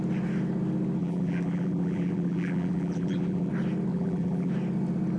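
Fishing boat's engine running steadily: a low, even hum. Faint soft scrapes come and go every second or so over it.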